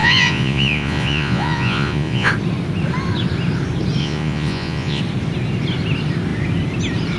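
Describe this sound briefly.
Goslings peeping.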